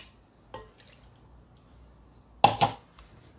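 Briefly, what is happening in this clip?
A spatula stirring wet flour dough in a glass mixing bowl, with scattered knocks and scrapes against the glass, and liquid poured in from a jug.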